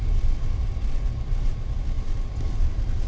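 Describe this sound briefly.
A car driving along a town street, heard from inside the cabin: a steady low rumble of road and engine noise.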